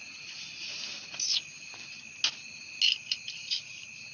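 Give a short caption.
Crickets trilling steadily, with a dozen or so sharp metallic clicks and knocks scattered through it as the tractor's brake disc and actuator parts are handled.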